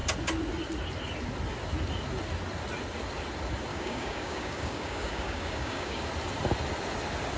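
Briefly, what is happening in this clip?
Steady rain with thunder rumbling low.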